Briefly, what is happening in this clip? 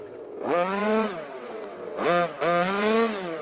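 HPI Baja 5T RC car's 26cc two-stroke gasoline engine with a Jet-Pro pipe, revving up and down in repeated throttle bursts as the car drives.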